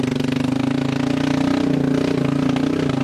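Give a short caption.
Arctic Cat ATV with a straight-piped exhaust, running loud while being ridden. Its engine pitch rises and falls repeatedly as the throttle is worked.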